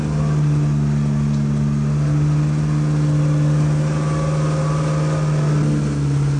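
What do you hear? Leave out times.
Suzuki Samurai off-road 4x4's engine running steadily under load while it is winched and driven through a boggy riverbed, its pitch stepping up and down a few times.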